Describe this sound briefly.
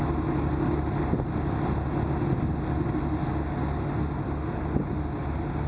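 A motor boat's engines running steadily under way at sea: a constant low drone with a pulsing throb underneath, mixed with wind on the microphone.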